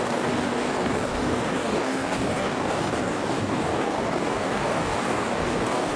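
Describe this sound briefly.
Steady rush of wind over the microphone of a Yamaha motorcycle riding at speed, with the engine's note faint underneath.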